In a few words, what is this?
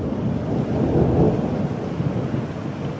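thunder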